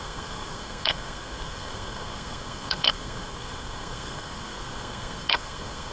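Computer mouse clicking: a single click about half a second in, a quick double-click near the middle, then two more single clicks near the end, over faint room hiss.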